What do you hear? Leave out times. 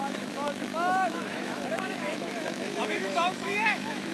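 Cricketers' voices calling and shouting across the field in short, rising and falling calls, over a steady low hum.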